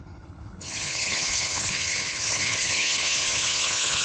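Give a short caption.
Raw chicken breast strips frying in hot lard in a pot.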